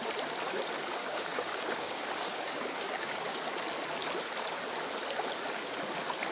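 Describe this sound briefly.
Shallow mountain stream running over stones and pebbles.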